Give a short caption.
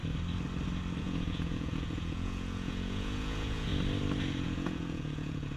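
Off-road trail motorcycle running under way, its engine pitch rising with the throttle and dropping back again several times.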